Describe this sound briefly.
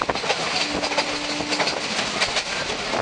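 Passenger train running at speed, heard from a window seat: a steady rush of wind and rail noise, broken by a few sharp clacks of the wheels over rail joints.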